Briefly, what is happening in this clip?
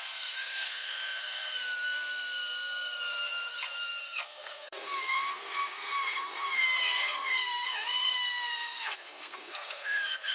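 Cordless drill boring holes into a pine board. Its motor whine sags in pitch each time the bit bites and bogs in the wood, over three long runs of drilling with short breaks between them.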